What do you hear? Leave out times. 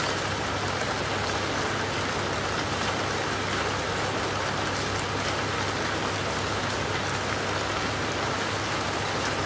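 Steady rain falling, with scattered sharper ticks of single drops striking a surface and a low steady hum underneath.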